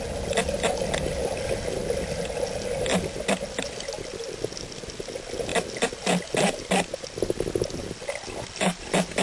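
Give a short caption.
Muffled underwater sound picked up by a snorkeler's camera: a steady hum with scattered sharp clicks and pops.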